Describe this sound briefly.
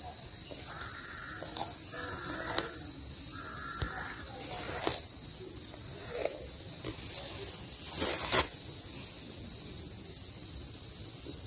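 Steady high-pitched drone of insects, with scattered short crunching clicks as a sulcata tortoise bites and tears at grass.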